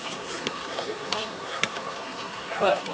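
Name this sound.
voices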